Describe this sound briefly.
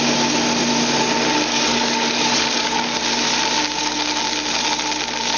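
Ruwac DS1220 3-horsepower continuous-duty industrial vacuum running steadily with a whine, sucking wood pellets up through a metal wand and hose.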